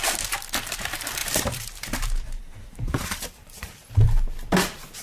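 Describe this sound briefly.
Plastic wrapping on a sealed Upper Deck Ice hockey card box being torn open and crinkled, with scratching and handling of the cardboard box as its packs are taken out.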